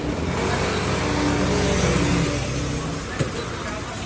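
Motor scooter engine passing close by on the street, rising to a peak about halfway through and then fading. A single sharp click follows shortly after.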